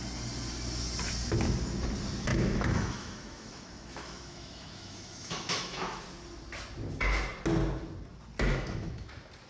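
A run of about eight sharp thuds and knocks, several in close pairs, over a steady low hum that fades away near the end.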